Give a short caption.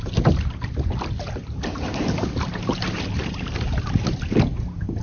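Kayak anchor rope being hauled up hand over hand, with repeated short scrapes, knocks and splashes as the wet line runs over the hull and cleat, under a steady rumble of wind on the microphone.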